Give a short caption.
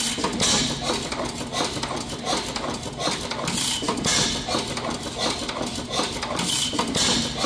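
Fairbanks-Morse 6 hp Type H hit-and-miss engine running on propane.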